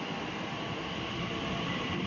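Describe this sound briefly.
An electric train running past, with a steady whine from its electric traction motors over the rumble of wheels on rail, growing louder as it nears.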